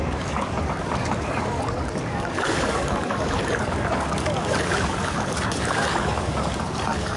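Steady river-bank background of moving water with faint voices of other bathers, and one sharp knock about two and a half seconds in.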